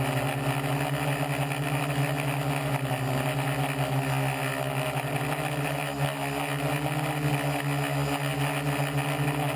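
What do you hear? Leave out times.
A quadcopter's four Turnigy Gold 1100kv brushless motors spinning 10x4.5 props, heard from a camera on the frame as a loud, steady, buzzing drone.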